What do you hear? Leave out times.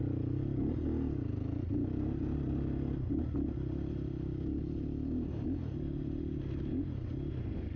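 Crossfire HJ250 dirt bike's engine running at low, fairly even revs while riding over a rough, stony dirt track, with rattling and knocks from the bike over the stones.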